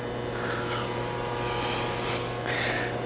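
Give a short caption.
Steady low electrical hum in a quiet room.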